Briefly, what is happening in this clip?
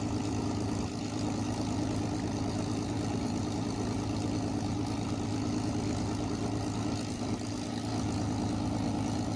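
Supermarine Spitfire's V12 piston engine idling steadily on the ground.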